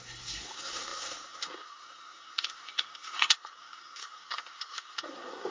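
Light clinks and knocks of objects being handled on a kitchen counter, several of them in the middle seconds. Under them is a steady humming tone that starts about half a second in.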